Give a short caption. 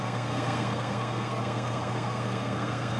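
Steady low hum over an even hiss from the paint booth's running equipment.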